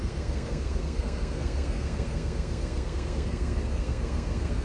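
Steady low rumble of wind on the microphone on an open ship's deck, with a faint machinery hum beneath.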